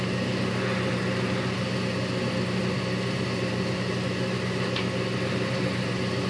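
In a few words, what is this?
hum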